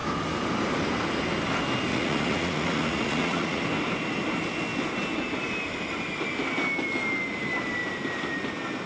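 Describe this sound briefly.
Sound-fitted model locomotives running on track: the 'Fell' diesel's multi-engine sound runs steadily.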